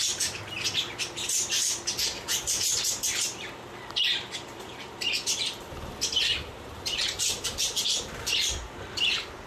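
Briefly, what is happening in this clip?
Pet budgerigars chirping and chattering in irregular bursts of short, high chirps, with brief quiet gaps between bursts.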